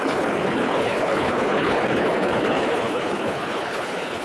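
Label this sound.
waves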